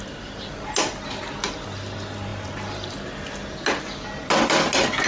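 A spatula knocking and scraping against a non-stick frying pan while stirring soya mince with peas and tomato. There is a knock about a second in, another near four seconds, and a quick run of clacks near the end.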